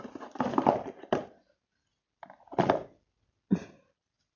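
Cardboard phone box being opened: the tight lid scrapes and rustles as it is worked off the base for about two seconds. Two shorter handling noises follow, about two and a half and three and a half seconds in.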